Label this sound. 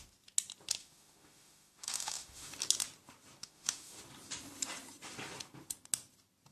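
toy bricks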